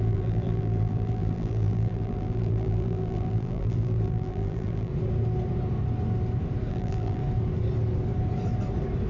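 Jet airliner's engines running at low power as it taxis, heard inside the passenger cabin as a steady low drone with a faint steady whine above it.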